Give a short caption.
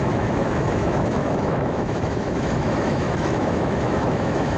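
Steady rumble and rush of an express train running along the line, heard from on board.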